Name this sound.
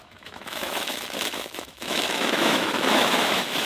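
plastic sheet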